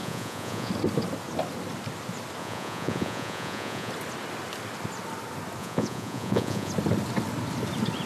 Cantanhede, Portugal, Portugal - The sound of an metal signpost
The sound of wind in the vegetation and an old metal signpost announcing the name of a vine field.
Cantanhede, Coimbra, Portugal, April 2022